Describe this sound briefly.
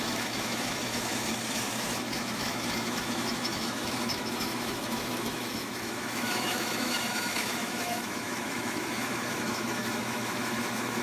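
Guide Gear meat band saw running steadily, its electric motor humming as the blade cuts steaks from a deer ham.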